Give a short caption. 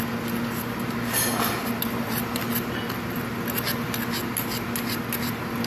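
Screwdriver tip scraping and clicking against the metal inside a dust-clogged Maruti Suzuki Omni throttle body, in many short scratchy clicks over a steady background hum.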